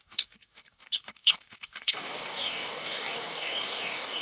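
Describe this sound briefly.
Rabbits chewing fresh greens: a fast run of crisp crunches and nibbling clicks, with a few faint high squeaks.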